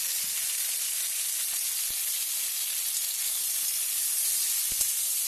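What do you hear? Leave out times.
Whole kul (Indian jujube) berries dropped into hot mustard oil with panch phoron and dried red chillies: a loud sizzle cuts in suddenly and carries on as a steady high hiss, with a few faint clicks.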